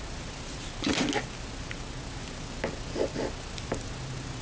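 Plastic Copic alcohol markers being picked up and handled on a cutting mat: a brief cluster of clicks and knocks about a second in, then a few lighter single taps.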